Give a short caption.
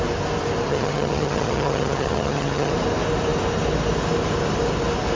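Titan ER610 slitter rewinder running at high speed, slitting BOPP polypropylene film and rewinding it onto narrower rolls: a steady mechanical rush with a constant hum.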